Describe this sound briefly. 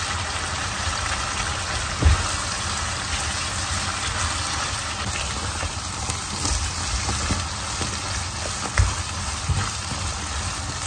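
Chicken cubes and tomato paste sizzling steadily in olive oil and butter in a non-stick wok, cooking down over a medium-high flame. A silicone spatula stirs them, with a few faint knocks against the pan.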